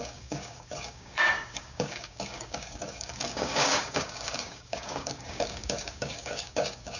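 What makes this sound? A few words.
whisk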